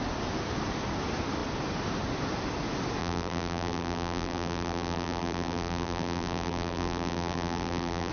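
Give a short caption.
Mountain river rushing over boulders in white-water rapids: a steady, loud rush of water.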